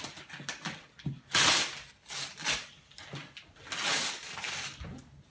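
Wrapping paper being ripped and crinkled as a child tears it off a large gift box, in several separate bursts of tearing with small crackles between, the loudest about one and a half seconds in.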